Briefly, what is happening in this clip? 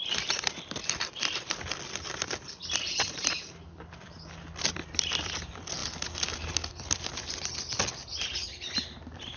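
Guinea pigs chewing and tearing at plants: a long run of small crunches, tears and rustles, with faint high chirps among them.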